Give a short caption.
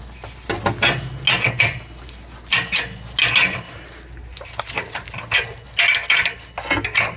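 Ratchet wrench clicking in short runs of strokes with brief pauses, turning a stud extractor that is backing a rusted, broken exhaust stud out of the oxygen sensor flange.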